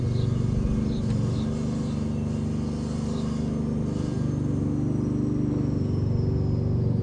Rudolf-Breitscheid-Straße, Bitterfeld-Wolfen, Deutschland - Greppin morning soundscape
The small town of Greppin is surrounded by chemical factories in the city of Bitterfeld. These are inaudible her, there's only human machines to hear.
Binaural mix from an ambisonic recording with a Sennheiser Ambeo
Anhalt-Bitterfeld, Sachsen-Anhalt, Deutschland, 19 May 2022